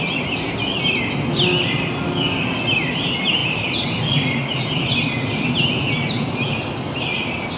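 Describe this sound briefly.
A dense chorus of small songbirds chirping and twittering without pause, over a low steady hum.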